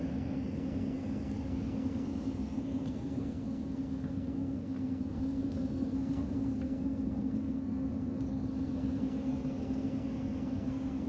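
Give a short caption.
Hyundai hydraulic excavator's diesel engine running steadily while it digs, a constant loud hum that holds the same pitch throughout.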